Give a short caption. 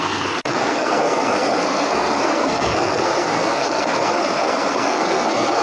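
Clear stream water rushing steadily over a shallow, rocky riffle.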